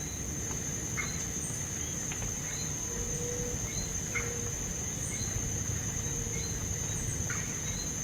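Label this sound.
insects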